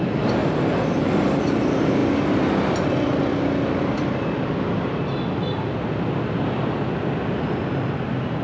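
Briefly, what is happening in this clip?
Busy city street traffic.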